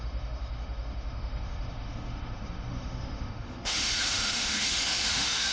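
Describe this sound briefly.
A GEU-40 diesel-electric locomotive's engine runs with a steady low drone as the locomotive rolls slowly by, with a few scattered clicks and clanks.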